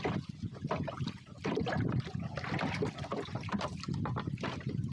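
Small waves lapping against the hull of a small boat in irregular splashes and knocks.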